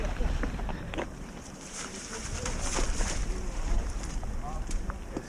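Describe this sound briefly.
Mountain bike rolling down a dirt trail.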